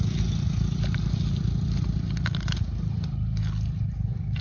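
Crunching and scraping of dry, cracked mud being dug into, with scattered short crackles mostly in the second half, over a steady low rumble.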